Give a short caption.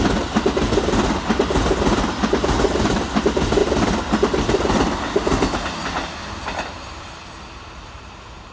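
Railway level-crossing warning bell ringing in a steady two-note pulse.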